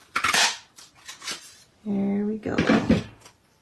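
Stampin' Up! Country Bouquet handheld paper punch snapping through paper to cut out leaf shapes, a sharp clack about half a second in and another about three seconds in. A short hummed voice sound comes just before the second clack.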